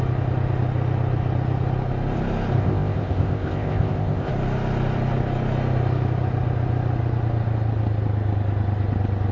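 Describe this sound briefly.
Honda Rebel 500's parallel-twin engine running as the motorcycle cruises, over a steady rush of wind and road noise.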